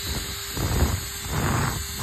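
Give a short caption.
Cordless drill spinning a wire brush against a rusty steel pan: a steady motor whine under repeated scraping rasps as the bristles scour rust off the metal.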